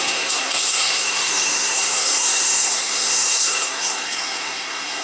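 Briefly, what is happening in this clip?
An empty rail train's freight cars roll past, their wheels clattering on the track with a high-pitched wheel squeal that comes and goes.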